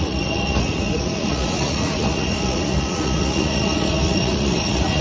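Steady jet aircraft noise during boarding: a constant high whine with several steady tones over a low rumble.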